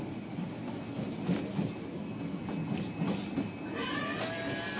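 Disneyland Railroad train running along the track, heard from aboard: a steady rumble with scattered clacks of the wheels on the rails. A brief higher tone joins in about four seconds in.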